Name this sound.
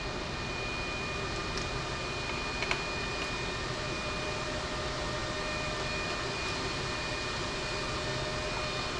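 ventilation hum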